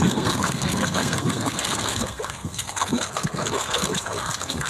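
Water sloshing and splashing as a hand scrubs a mud-covered plastic toy camel underwater, with many small splashes.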